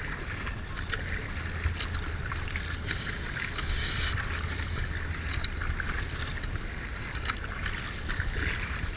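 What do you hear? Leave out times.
Kayak paddle strokes: paddle blades dipping and pulling through river water with small splashes and drips, and water swishing along the hull of a racing kayak, over a low steady rumble.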